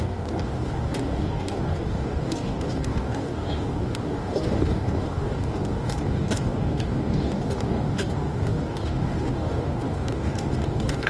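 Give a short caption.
House sparrows at a seed feeder, giving scattered short chirps and clicks over a steady low background rumble.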